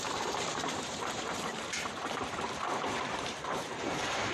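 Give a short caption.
Irregular knocks and clatter from a herd of goats' hooves moving about a pen, with a few louder knocks.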